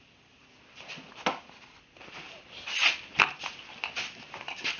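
Handling noises at a workbench: one sharp knock about one and a half seconds in, then a run of lighter knocks and rustles through the second half.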